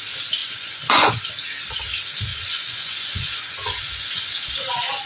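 Chopped onions sizzling steadily in oil on a flat tawa, stirred with a slotted spatula, with one sharp clack about a second in.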